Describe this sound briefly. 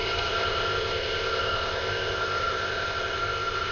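Apple Widget 10 MB hard disk drive running with a steady whine.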